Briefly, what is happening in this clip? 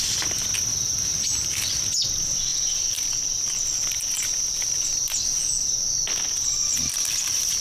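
Insects shrilling in a steady high-pitched drone, with scattered clicks and knocks.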